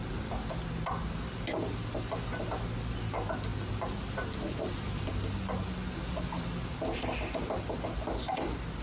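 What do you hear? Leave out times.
Irregular small metallic clicks and ticks of a screwdriver and tiny metal fittings being worked into an MG TD petrol cap's trigger release.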